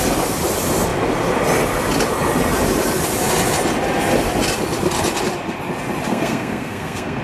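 SEPTA electric commuter train passing, its wheels rumbling and clicking over the rail joints, easing off a little near the end as the last car goes by.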